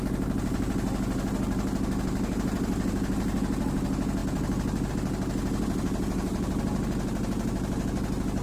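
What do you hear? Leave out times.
Passenger boat's engine running steadily, a constant low engine hum with a fast rattle in it.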